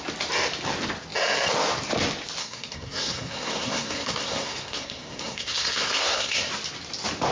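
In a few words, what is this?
plastic wrap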